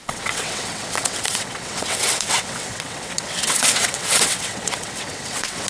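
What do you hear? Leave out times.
Boots shuffling and crunching in snow, with scattered sharp clicks and knocks.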